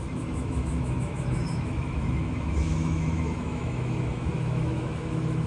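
Sydney Trains Waratah (A set) electric train pulling into the platform and slowing to a stop, with a steady low rumble and hum from the train. A brief hiss comes about halfway through.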